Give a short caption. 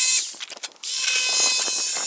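Jigsaw cutting a notch in a vinyl click-flooring plank.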